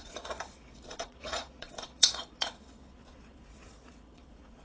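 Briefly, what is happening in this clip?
Eating utensils clinking and scraping against a ceramic rice bowl as the last spoonfuls of rice are scooped up: irregular light clicks.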